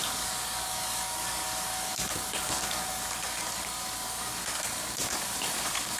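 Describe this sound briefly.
PAPA-MULTI BOX pipe cleaner firing timed air pulses ('punch') into a water-filled heating pipe.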